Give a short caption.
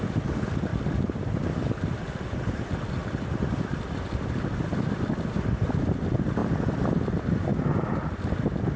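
Wind buffeting the microphone: a loud, steady low rumble that swells and dips in gusts.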